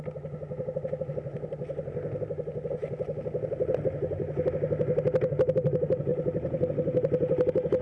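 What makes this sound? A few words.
motorcycle engine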